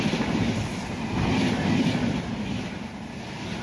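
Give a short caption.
Horn of the Taj Express's WAP-7 electric locomotive sounding a long blast.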